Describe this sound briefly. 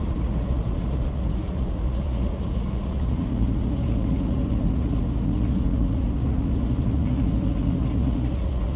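Semi truck's diesel engine running, heard from inside the cab as a steady low drone.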